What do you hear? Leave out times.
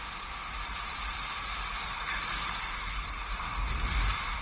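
Steady rush of wind over the camera of a paraglider in flight, swelling in short gusts a few times.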